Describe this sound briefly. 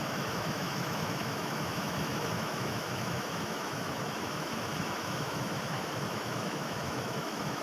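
Steady rushing noise of fast-flowing shallow water.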